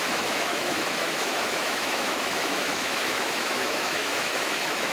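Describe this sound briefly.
Water pouring into a narrow canal lock chamber through the opened paddles as the lock fills, churning around the boat's bow.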